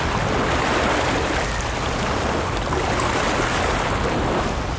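Small waves washing in over rocks at the water's edge, a faint, steady rushing of water.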